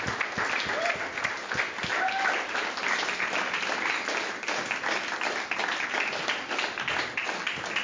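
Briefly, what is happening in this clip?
Audience applauding with dense, even clapping.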